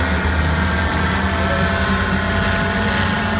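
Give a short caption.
Several paramotors (powered paragliders) droning overhead, their engines and propellers running steadily, with pitches that slide up and down as they manoeuvre.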